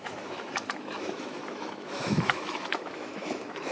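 Footsteps of people walking on a dirt trail: irregular short crunches and clicks, with a brief low rumble about two seconds in.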